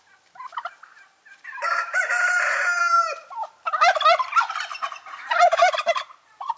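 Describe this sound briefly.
Domestic turkeys gobbling in several bouts.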